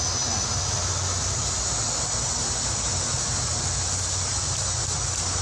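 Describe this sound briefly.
Steady, high-pitched chorus of insects droning without a break, with a low rumble coming and going underneath.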